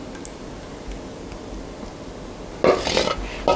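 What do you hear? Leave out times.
Kitchen utensils knocking. A wooden spatula and a metal mesh sieve are struck about a dozen times, sharply, against the rim of a cast-iron pot to knock off thick jujube pulp.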